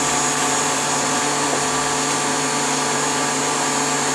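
Vacuum pump for resin infusion running steadily with a hum of several held tones, warming up before it is used to pull vacuum.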